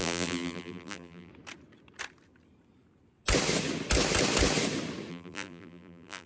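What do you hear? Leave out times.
Palmetto State Armory AR-15 rifle firing semi-automatic with its magazine rested on the ground as a monopod: two shots in quick succession.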